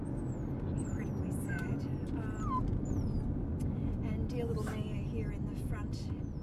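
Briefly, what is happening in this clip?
Steady engine and road noise inside a moving Honda car's cabin, with a few short, high-pitched gliding whines from a small dog riding in the car.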